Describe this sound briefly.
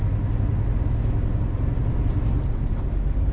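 Steady low rumble of a Scania truck's engine and tyres while cruising on the highway, heard inside the cab.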